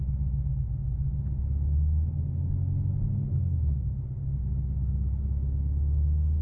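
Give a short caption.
Modified C7 Corvette Stingray's 6.2-litre LT1 V8, with headers, cam and no mufflers, running under way with a loud, deep exhaust rumble heard from inside the cabin. The note dips slightly and comes back a couple of times as the throttle changes.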